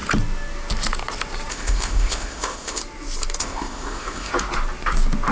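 Trading cards being handled, flicked through and set down on a table: scattered light clicks and taps of card stock at an uneven pace.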